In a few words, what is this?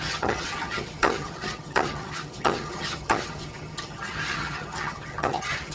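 utensils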